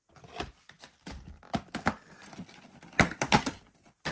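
Cardboard and plastic packaging being handled as promo cards are taken out of a Pokémon card premium collection box: a run of irregular clicks, taps and crinkles starting about half a second in, the sharpest just before three and a half seconds in.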